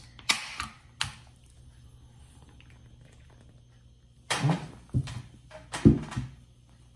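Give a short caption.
Handling noise of a snack bag and an aluminium beer can.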